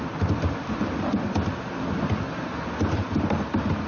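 Computer keyboard keys being typed on, irregular short clicks at about three to four a second, over a steady low background hum.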